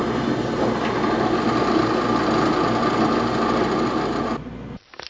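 Power drill running steadily as it drills out a lead weight set in a wooden piano key. It cuts off about four and a half seconds in, leaving a quiet room with a few light clicks.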